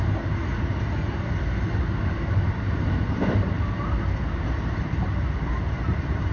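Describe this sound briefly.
Steady running noise of a JR Kobe Line commuter train at speed, heard inside the passenger car.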